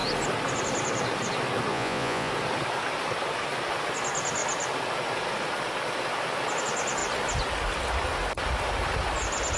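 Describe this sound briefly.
Small mountain stream cascading over rocks: a steady rush of water. A bird calls over it in runs of four to six short rising chirps.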